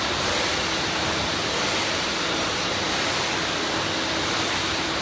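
Steady machinery noise from a running sheet-fed metal-printing line: an even hiss with a faint hum that comes and goes, no distinct knocks or rhythm.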